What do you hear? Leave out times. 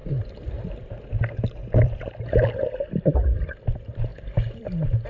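Muffled underwater sound of water sloshing and gurgling around an action camera held below the surface, with frequent irregular dull knocks and surges as it moves through the water.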